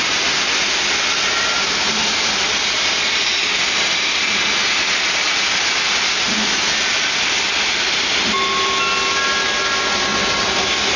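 GWR King class steam locomotive letting off a steady, loud hiss of escaping steam as it pushes its train back.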